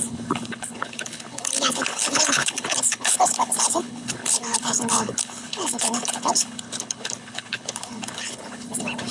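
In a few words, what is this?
power tool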